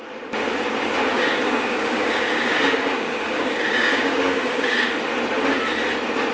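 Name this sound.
bandsaw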